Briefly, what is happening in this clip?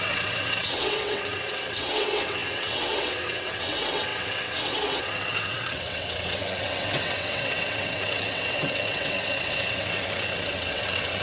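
Saw-blade sharpening machine starting up, its motor running steadily while the grinding wheel strokes against the teeth of a large circular saw blade.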